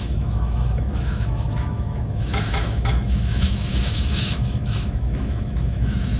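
Pencil drawing straight lines on paper: a series of short scratching strokes, one after another, over a faint steady hum.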